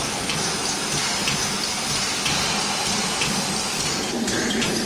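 Steam hissing steadily as it escapes from LNER B12 class 4-6-0 No. 61572, a standing steam locomotive.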